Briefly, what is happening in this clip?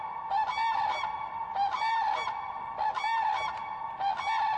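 Common cranes (Grus grus) calling.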